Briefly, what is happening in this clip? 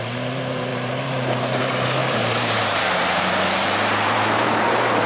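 A car wading through a deep flooded ford toward the microphone: its engine held at steady low revs.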